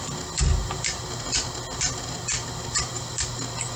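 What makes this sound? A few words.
clicks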